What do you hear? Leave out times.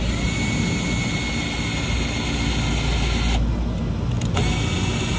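Power drill running in two runs.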